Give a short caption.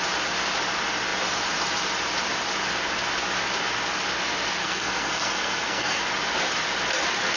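Mushrooms and garlic frying in oil in a skillet under a heap of fresh spinach leaves, a steady sizzle.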